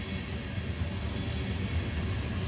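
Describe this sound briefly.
Covered hopper cars of a grain train rolling past at close range: a steady rumble of steel wheels on rail with a rhythmic clickety-clack over the rail joints.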